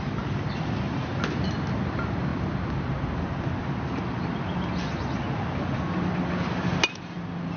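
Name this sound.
baseball bat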